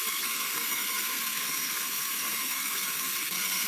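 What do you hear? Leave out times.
Large horizontal band sawmill running as it cuts through a log: a steady hiss with thin, high whining tones from the blade.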